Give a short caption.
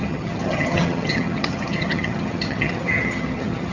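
Wooden spoon stirring and pressing curd through a plastic sieve, with soft scraping and small taps, and thinned curd dripping into the pan below.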